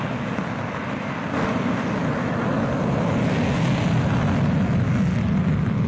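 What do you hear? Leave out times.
JF-17 Thunder's single Klimov RD-93 turbofan roaring in afterburner for the takeoff roll.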